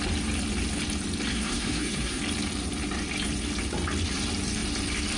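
Battered chicken pieces frying in a pot of hot oil: a steady, soft sizzle.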